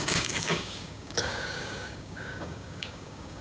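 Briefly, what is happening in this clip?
Kitchen knife slicing raw potatoes on a chopping board.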